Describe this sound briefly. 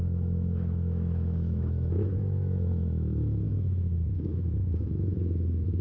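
Lexmoto Viper 125's 125 cc single-cylinder engine running steadily under way.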